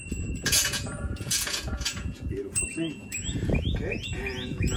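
Sharp metal clicks and clinks of a bolt, washer and nylon nut being fitted by hand to a steel bracket on a concrete mixer frame. Small birds chirp several times in the second half.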